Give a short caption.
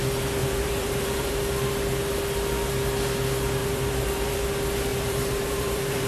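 Steady machine hum with a constant mid-pitched tone over a low rumble.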